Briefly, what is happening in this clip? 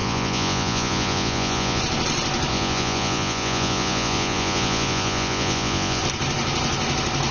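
Engine of a concrete mixer machine running steadily at a building site, with a fast, even beat.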